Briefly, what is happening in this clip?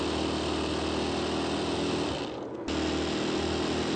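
Sewing machine running fast for free-hand kadai embroidery, the needle stitching in a rapid steady buzz.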